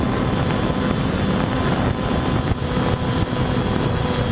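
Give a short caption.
RC airplane's motor and propeller running at a high, steady throttle, heard from a camera mounted on the plane.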